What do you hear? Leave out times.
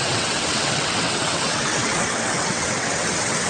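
The swollen, muddy Jaldhaka River in spate, rushing in whitewater over boulders: a loud, steady, unbroken rush of water.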